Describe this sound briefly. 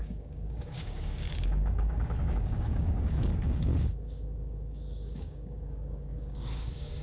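Front-wheel-drive car pulling away while turning, heard from inside the cabin.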